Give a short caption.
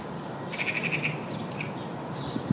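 Crow-family birds calling repeatedly from the treetops.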